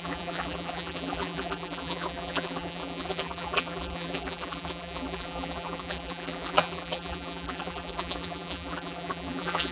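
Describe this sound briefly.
Chilli sambal gravy with giant freshwater prawns simmering in a frying pan, bubbling steadily with many small pops and spits as the bubbles burst.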